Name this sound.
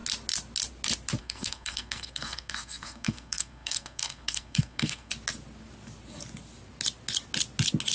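drill pen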